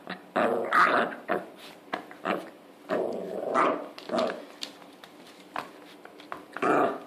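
Small dog growling and yapping in play, in short repeated bursts, while it mouths and wrestles a person's hand.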